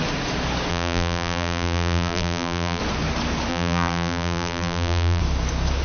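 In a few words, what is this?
street ambience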